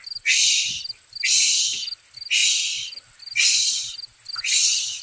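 Rhythmic 'swish' sounds, about one a second, imitating pushing through tall grass, over a steady background of chirping crickets.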